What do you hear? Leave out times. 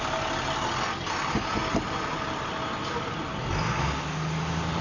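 School bus driving past at close range with loud engine and road noise.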